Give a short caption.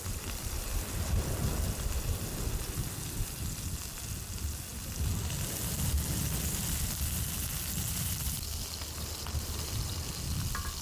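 Thick pieces of grouper frying in palm oil in a cast-iron skillet, a steady sizzle, with a low rumble underneath.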